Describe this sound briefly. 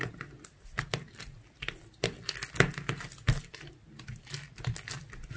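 Clear slime being stretched and pressed by hand, giving many irregular sticky crackles and small pops. The slime is partly melted and a little sticky.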